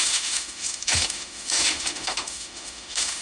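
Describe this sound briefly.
Dry brushwood twigs rustling and cracking as they are handled and pushed into a clay tandoor oven pit, in irregular sharp snaps with quieter rustling between.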